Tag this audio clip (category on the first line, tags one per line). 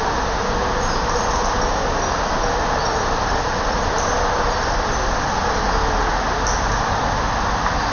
Soundscapes > Nature
natural-soundscape
field-recording
meadow
nature
raspberry-pi
soundscape
alice-holt-forest
phenological-recording